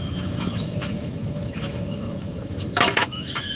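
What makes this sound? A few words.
ambience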